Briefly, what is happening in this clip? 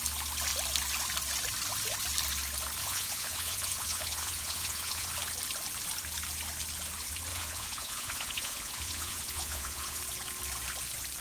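Water splashing and trickling steadily as it falls over rocks into a backyard garden pond.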